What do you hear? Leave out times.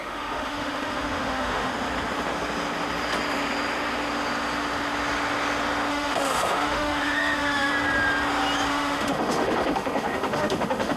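A backhoe's engine runs steadily.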